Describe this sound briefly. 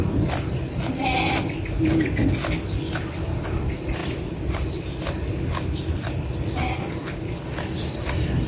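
A sheep chewing close up.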